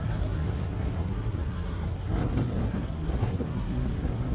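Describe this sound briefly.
Steady wind rush on an action camera's microphone on a moving motorcycle, a heavy low rumble with no pauses.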